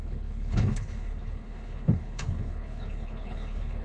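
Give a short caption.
Chainsaw idling.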